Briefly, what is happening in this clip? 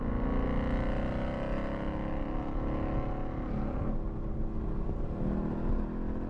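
2018 Ford Mustang GT's 5.0 L V8 through a Roush Jackhammer aftermarket exhaust, heard from inside the cabin while driving. It drones steadily at cruise.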